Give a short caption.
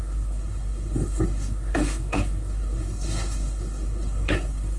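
Wooden spatula stirring and fluffing cooked rice in a stainless steel pot.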